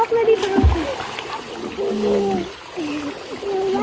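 Pool water splashing as people move about in it, with voices calling and talking over it. A dull thump comes a little under a second in.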